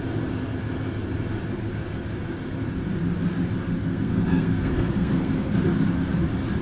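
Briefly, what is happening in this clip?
Passenger train running on a mountain railway, heard from its rear door: a steady rumble of wheels on the rails.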